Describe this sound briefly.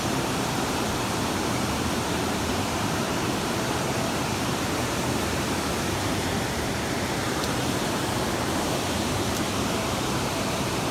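Upland river running fast over rocks: a steady rush of flowing water, with a few faint ticks.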